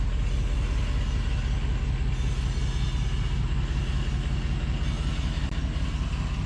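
Engine of a one-ton Chevy van idling steadily, an even low rumble.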